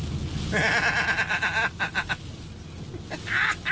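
A man laughing in two bouts, from about a second in and again near the end, over the steady low rumble of a moving vehicle heard from inside its cabin.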